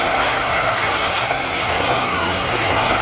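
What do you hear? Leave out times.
ATR 42 turboprop airliner's two engines and propellers running at taxi power, a steady drone made of several held tones over a hiss.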